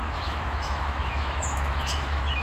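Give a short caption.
Birds chirping over a steady outdoor hum.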